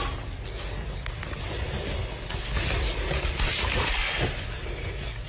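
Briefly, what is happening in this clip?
Close handling noise on a body-worn camera: irregular rustling, clicks and knocks as bedsheets are moved and an AK-47 rifle is picked up off a bed.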